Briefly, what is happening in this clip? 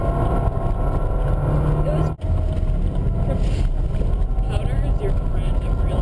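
Interior noise of a Subaru Impreza 2.5TS driving on a snow-covered road: a steady, loud low drone of engine and tyres, heard from inside the cabin.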